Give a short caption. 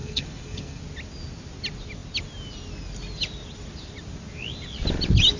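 Small songbirds chirping with many short high calls, while birds bathe in a shallow bird bath, giving a few brief louder bursts of splashing and fluttering.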